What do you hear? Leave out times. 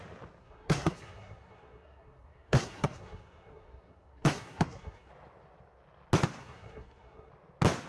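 Heron PSP 1-11 multi-shot fireworks cake firing shot after shot, comets launching and breaking into peonies.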